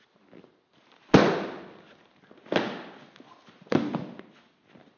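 Deflated Sea Eagle inflatable canoe slapping down onto the shop floor three times as it is unfolded, each slap loud and sudden and echoing off the metal building, with a few lighter knocks of the vinyl between.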